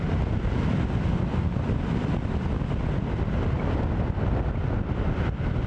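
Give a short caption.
BMW E46 M3's S54 straight-six running hard through an autocross run, with tyre noise throughout.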